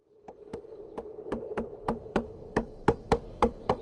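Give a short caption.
Several sledgehammers striking stakes in turn.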